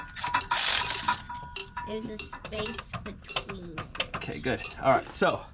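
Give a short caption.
Irregular metal clinks and taps of hand tools and bolts as a differential bracket is bolted up under a pickup truck.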